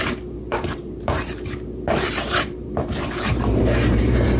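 Wooden spoon stirring a thick yogurt mixture in a wooden bowl: faint soft scrapes and taps, a few times a second apart, over low room hum.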